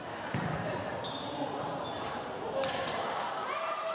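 Volleyball struck twice during a rally, sharp hits about two seconds apart, ringing in the reverberant sports hall over players' and spectators' voices, with a raised shout near the end as the point is won.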